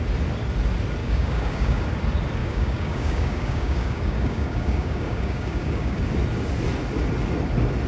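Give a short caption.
Freight train of autorack cars rolling past, a steady rumble of steel wheels on the rails, with wind buffeting the microphone.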